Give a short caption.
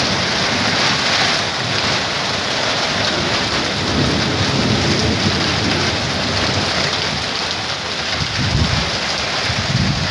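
Heavy rain falling steadily on the ground and on roofs.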